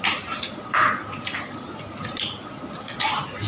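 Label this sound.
chewing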